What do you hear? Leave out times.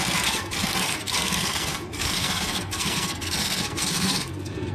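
Wood lathe running steadily while a gouge cuts into a spinning charred wood blank, a continuous motor hum mixed with scraping cutting noise as shavings come off.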